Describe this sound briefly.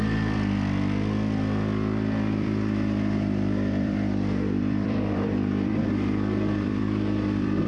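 ATV engine revving hard through a deep mud hole, its pitch swinging up and down.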